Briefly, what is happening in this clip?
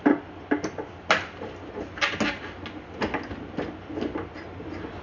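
Corrugated stainless steel flex line being handled and its fitting hand-threaded onto a water-filter control valve: a string of irregular sharp clicks and clinks.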